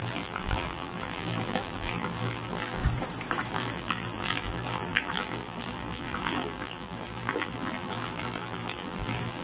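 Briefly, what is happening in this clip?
Vegetable soup of saluyot and alugbati leaves bubbling in a pan on a gas burner, with steady crackling and a spatula stirring and turning the leaves in the broth.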